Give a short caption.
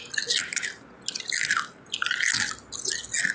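A person chewing mouthfuls of hard milky ice.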